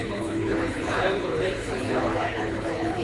milazzo, harbour - cafe bar, early morning
cafe bar in the harbour area, night shifters of all kind are here after a stormy night